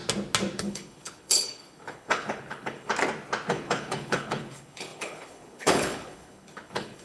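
Metal tool clicks and knocks as a wrench works a bolt on the underside of a Duramax pickup: irregular runs of sharp clicks, a brief metallic ring about one and a half seconds in, and a short rush of noise about five and a half seconds in.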